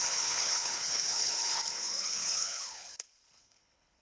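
Echo DCS-2500T battery top-handle chainsaw running, its motor whine dipping and then rising again before winding down about three seconds in. A sharp click follows.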